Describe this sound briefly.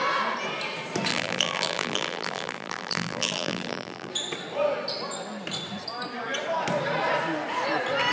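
Basketball game in a gym: a ball bouncing on the hardwood court amid shouting voices from spectators and players, all echoing in the large hall.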